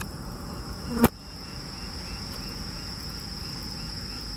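Insects chirring in one steady high-pitched tone over a faint low rumble, with one sharp click about a second in.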